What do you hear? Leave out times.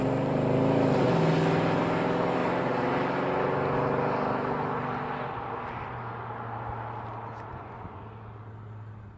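1970 Ford Torino GT's 351 Cleveland four-barrel V8 running.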